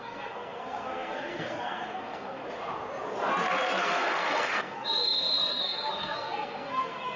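Players and spectators break into a short, loud burst of shouting and cheering as a goal goes in. It is followed by a referee's whistle blast of about half a second, with pitch-side shouts and chatter around it.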